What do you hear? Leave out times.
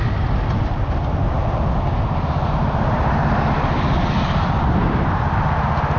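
Motorcycle engine running low and steady.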